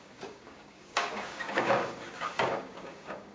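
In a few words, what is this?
machine parts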